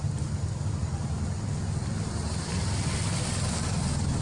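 A steady low engine rumble, with a hiss growing louder about two and a half seconds in.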